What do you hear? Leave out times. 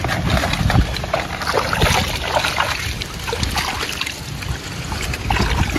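Light splashing and trickling of shallow water around a man standing in it, with scattered small clicks and knocks throughout.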